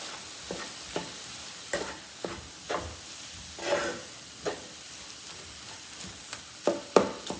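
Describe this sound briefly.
Chicken mince frying over high heat in a Le Creuset frying pan.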